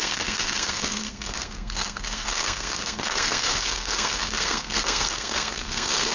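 Clear plastic wrapping film crinkling and crackling in irregular bursts as hands and a folding knife work at it to get it open.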